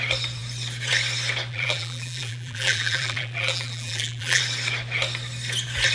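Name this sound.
bore brush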